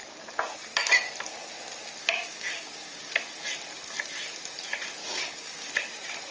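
Onion frying in oil in a pan, a steady sizzle, with a knife slicing red bell pepper into strips and tapping irregularly on the cutting board.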